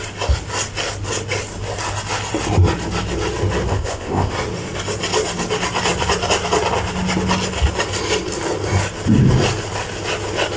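Shaving brush face-lathering Derby shaving-stick soap on stubbled skin: a faint, rapid, continuous rubbing and scratching of bristles, with a light bump about two and a half seconds in.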